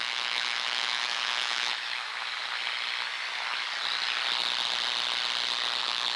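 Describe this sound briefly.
Destructive high-voltage corona at a severe stage, heard through an Ultraprobe 2000 ultrasonic detector: a dense, steady sizzling with a low electrical hum underneath.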